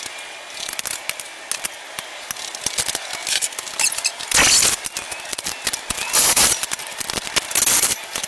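Cordless drill boring through 1/8-inch steel strap in three short bursts in the second half, after a run of light clicks and clinks of tools and metal being handled.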